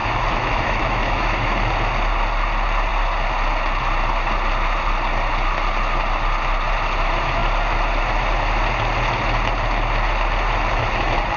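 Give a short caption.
B-Mod dirt track car's engine running steadily at low speed or idle, heard from inside the cockpit, with no revving.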